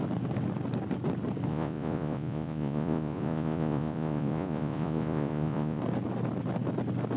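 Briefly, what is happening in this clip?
Motorcycle engine running steadily at cruising speed under heavy wind noise on the microphone.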